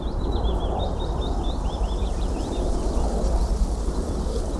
Nationale Park Hoge Veluwe, Netherlands - Deelensewas Helicopter
Soundfield microphone (stereo decode) Birds, Military Helicopter.